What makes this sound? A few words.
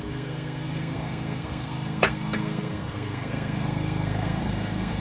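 motor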